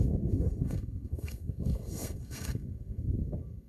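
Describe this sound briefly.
Wind buffeting the microphone in a heavy low rumble.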